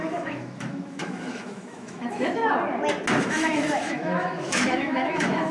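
Indistinct background talk with about five sharp metallic clacks, the wire hoops of giant-bubble wands knocking against the rim of a steel bubble table.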